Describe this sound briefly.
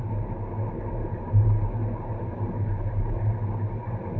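Ride-on live steam train rolling through a corrugated metal tunnel.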